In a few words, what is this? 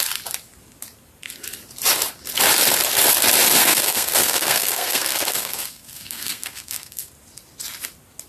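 plastic bag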